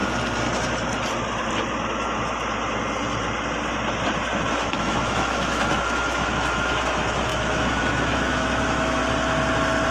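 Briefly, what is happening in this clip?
Komatsu GD555 motor grader's diesel engine running steadily as the machine creeps forward, its blade spreading crushed-stone aggregate, with a broad gravelly hiss over the engine tone.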